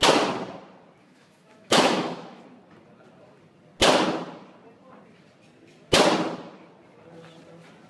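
Four handgun shots spaced about two seconds apart, each a sharp report followed by a short fading echo.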